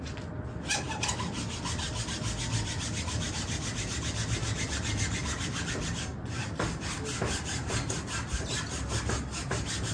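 Hand saw cutting through a wooden plank in rapid, even strokes, pausing briefly about six seconds in. A sharp knock comes near the end.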